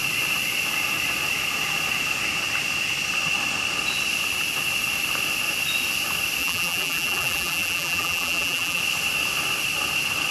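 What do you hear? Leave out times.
Steady, high-pitched insect drone that holds one pitch over a constant hiss.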